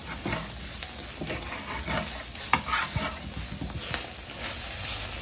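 Eggs frying in a stainless steel pan with a steady sizzle, while a metal spoon stirs and scrapes them, its strokes knocking against the pan about once a second.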